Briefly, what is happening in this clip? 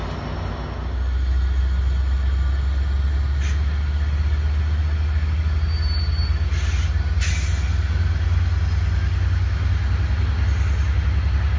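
Diesel locomotives of a commuter train throttling up and pulling away.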